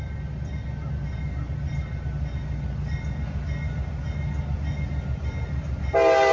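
Diesel locomotive of an approaching CSX freight train rumbling low and steady. Near the end its air horn sounds loudly, a chord of several tones.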